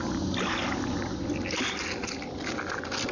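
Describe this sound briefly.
A big grass carp thrashing and splashing at the water's surface as it is landed in a net.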